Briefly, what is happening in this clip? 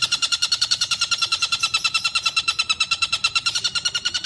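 Oriental dollarbird (tengkek buto) call: a fast, continuous rattling trill on one steady pitch.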